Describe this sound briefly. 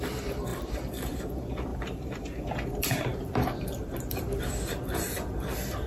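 Chewing and biting on duck meat and noodles close to the microphone, with scattered clicks of a metal spoon and fork.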